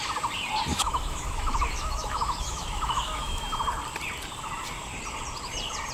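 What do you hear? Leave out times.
Forest birds chirping and calling.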